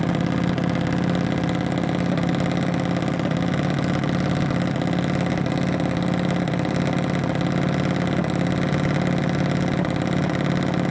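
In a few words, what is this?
dragster engine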